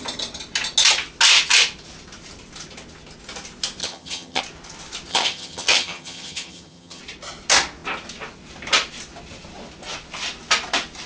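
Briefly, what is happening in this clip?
Kitchen work noises: irregular clicks, taps and knocks of containers and utensils being handled on a counter.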